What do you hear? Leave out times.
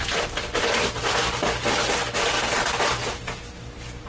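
Plastic mail packaging being torn open and handled: irregular crinkling and rustling.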